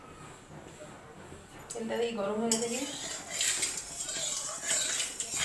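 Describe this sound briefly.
Metal utensils clinking and knocking against an aluminium kadai on a gas stove.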